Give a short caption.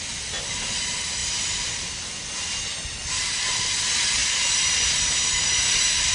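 Freight cars of a Union Pacific mixed freight rolling past: a steady low rumble with faint clacking of wheels over the rail.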